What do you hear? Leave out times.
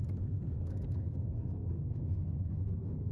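Steady low rumble of a car in motion heard from inside the cabin: engine and tyre noise holding an even level throughout.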